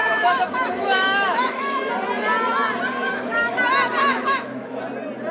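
Crowd of fans chattering and calling out together, many voices overlapping.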